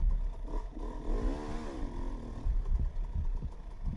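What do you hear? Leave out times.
KTM 300 XC-W two-stroke single-cylinder dirt bike engine revving up and down as the bike is ridden along a rough trail, with a few sharp knocks.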